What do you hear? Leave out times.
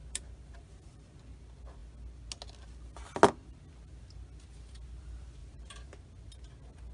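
Sprue cutters taking small plastic parts off a model kit's sprue, with parts and tools handled on the mat.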